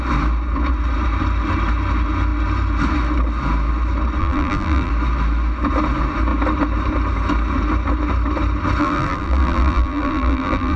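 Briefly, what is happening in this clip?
Dirt-track race car's engine running steadily at low speed, heard through a camera mounted on the car's hood, with a heavy, constant rumble.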